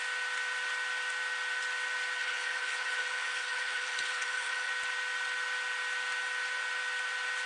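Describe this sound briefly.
Steady hiss with several faint, steady high hum tones.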